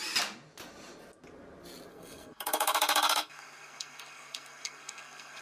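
Cordless drill boring out a broken bolt in a cast-iron drill press head, running briefly at the start. About two seconds in there is a louder burst of just under a second that pulses very rapidly and evenly.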